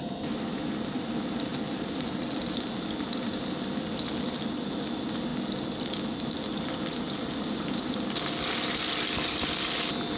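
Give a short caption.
Ground beef-and-pork mince frying and being stirred in an oiled non-stick pan, sizzling steadily, with two louder spells of sizzling.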